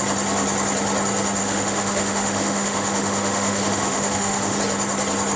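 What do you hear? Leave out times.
Mill-drill motor and spindle running with a steady hum while an end mill takes a 0.5 mm cut in steel.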